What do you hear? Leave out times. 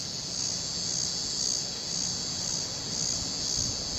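Evening chorus of crickets chirping in a steady, even pulse.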